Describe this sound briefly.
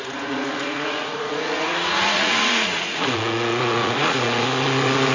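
Renault Clio Williams rally car driven hard on a stage, its engine revving up and dropping again and again through gear changes and lifts for corners as it approaches, passes and pulls away.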